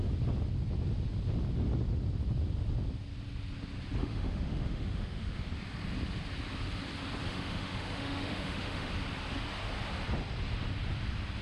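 Wind buffeting the microphone of a camera on a moving motorboat, a loud gusty low rumble mixed with the rush of water. A faint steady hum from the boat's motor comes through from about three and a half seconds in.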